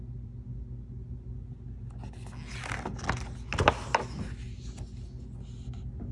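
A picture-book page turned by hand: paper rustling for a few seconds, with a few sharp paper snaps in the middle, the loudest about three and a half seconds in.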